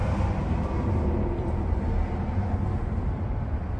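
A steady low hum with a faint hiss over it, with no distinct events.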